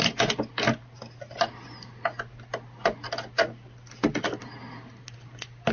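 Razor blade scraping and picking at dried hot glue on painted wooden dollhouse trim, giving irregular small clicks and scratches.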